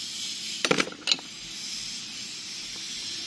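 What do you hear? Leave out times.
Small clicks and scraping of a craft-knife blade prying up the corner of the film on the back of an LCD glass panel.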